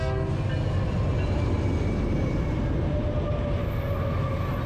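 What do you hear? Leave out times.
Freight trains rolling past a level crossing, steel wheels rumbling and clattering on the rails.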